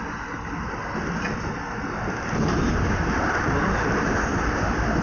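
Steady running noise of a Kintetsu 1030-series electric train, heard from its cab, then a sudden loud rush and rumble about halfway through as an oncoming train passes close alongside on the adjacent track.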